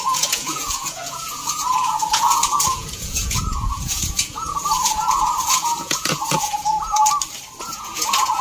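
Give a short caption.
Many caged zebra doves (perkutut) cooing at once, their rolling, repeated phrases overlapping without a break, with many short sharp ticks above them.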